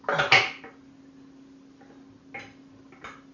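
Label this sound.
mixer attachment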